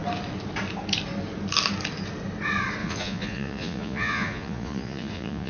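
Mouth sounds of eating fried koi fish and rice by hand: chewing and smacking, with a couple of sharp smacks in the first two seconds. A bird calls three times, about a second and a half apart.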